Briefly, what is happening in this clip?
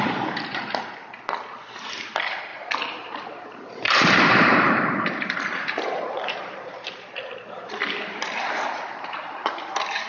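Ice hockey session sounds: pucks striking goalie pads, sticks and boards, and skates scraping the ice.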